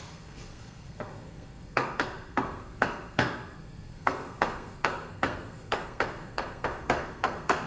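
Chalk writing on a blackboard: a run of sharp taps, about three or four a second, starting about one and a half seconds in.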